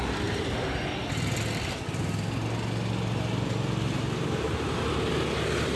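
Road traffic passing close by: a small engine drones steadily through the middle, and a passing vehicle swells louder near the end.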